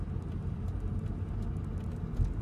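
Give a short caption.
A car driving: steady engine and road rumble.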